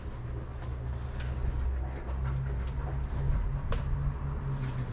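Low steady hum of an electric hoist motor as it lowers an outboard motor on its cable and chain, with a few light metallic knocks.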